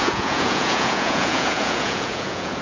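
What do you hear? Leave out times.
Small surf breaking and washing up a sandy beach, with wind buffeting the microphone.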